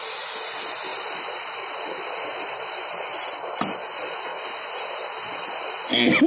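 Butane torch flame hissing steadily while heating the dab rig's nail. There is one sharp click about four seconds in and a brief hum of voice with falling pitch near the end.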